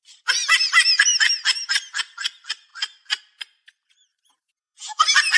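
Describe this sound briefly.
High-pitched laughter.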